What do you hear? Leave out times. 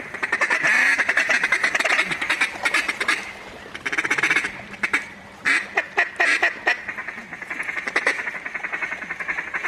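Mallard duck calls blown to work ducks overhead.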